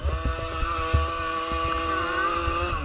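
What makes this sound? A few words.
motorcycle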